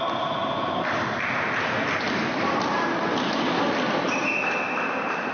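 Basketball game play in a gym: sneakers squeaking on the court floor, one squeak near the start and a longer one in the last second and a half, over thuds from the ball and echoing players' voices.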